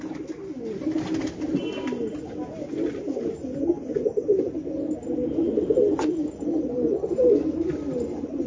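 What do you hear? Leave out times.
Indian fantail (lakkha) pigeons cooing over and over.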